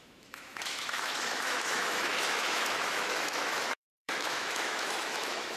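Audience applauding, breaking out suddenly about a second in and easing off slightly near the end, with a brief gap of silence midway.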